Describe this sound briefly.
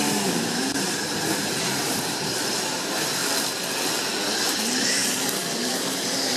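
Construction machinery running at a roadworks, its engine pitch rising and falling as under load, over a steady noisy wash.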